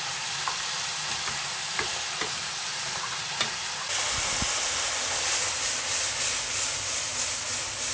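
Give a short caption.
Oyster mushrooms, carrot and onion sizzling steadily in a frying pan over high heat while their juices cook off, stirred with a wooden spatula that gives scattered short scrapes and taps against the pan.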